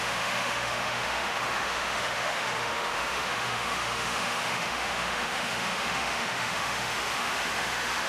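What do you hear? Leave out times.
Steady road noise of a car travelling at freeway speed: an even rush of tyres and wind over a constant low engine hum.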